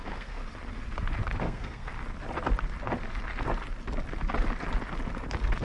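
Mountain bike rolling over a rough dirt and gravel trail: tyres crunching on stones with irregular rattles and knocks, over a steady low rumble of wind on the microphone.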